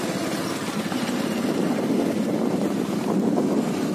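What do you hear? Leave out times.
Motorcycle engine running at a steady pace while riding along a rough gravel road, a continuous drone without breaks.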